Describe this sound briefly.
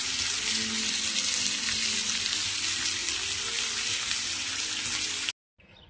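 Beef sizzling steadily on a hot salt block over a charcoal grill, a dense, even crackling hiss of fat and juices frying.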